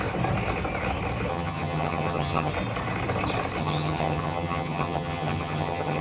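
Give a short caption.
Water pouring from a tap into a bathtub as it fills, a steady splashing stream.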